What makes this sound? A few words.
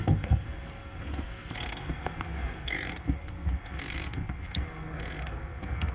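ratchet winder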